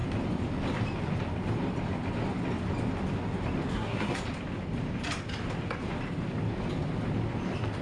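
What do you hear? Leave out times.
Memphis streetcar #553 running on its rails, heard from inside its wooden cabin: a steady rumble of wheels and motors.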